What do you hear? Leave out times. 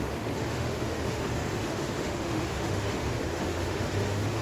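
Steady hiss of background noise, with a couple of faint clicks later on.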